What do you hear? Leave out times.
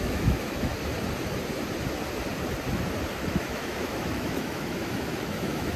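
Stormy wind and North Sea surf as a steady rushing hiss, with gusts buffeting the microphone.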